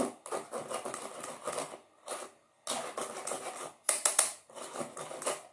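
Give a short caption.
A spoon scraping and rubbing flour through a fine wire-mesh sieve, in irregular strokes with short pauses between them.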